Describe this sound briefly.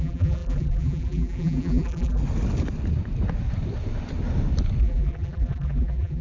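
Wind buffeting the microphone of a handlebar-mounted action camera on a mountain bike riding a dirt track, a loud, steady rumble.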